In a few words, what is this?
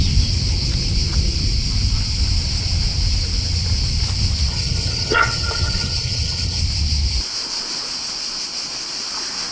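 dog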